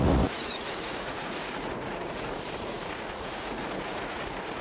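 Wind on the microphone and breaking surf, loud for the first half second, then cutting off abruptly to a faint, steady hiss of surf.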